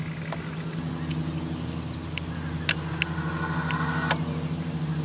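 Small plastic button clicks, about eight scattered through, from pressing the learn button on a gate-opener control board and the buttons of a key-fob remote while pairing it, over a steady low hum.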